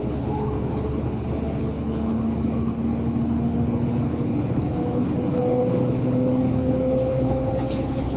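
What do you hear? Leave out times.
Car driving on an open road: steady tyre and road noise under the engine's whine, which rises slowly in pitch as the car gathers speed.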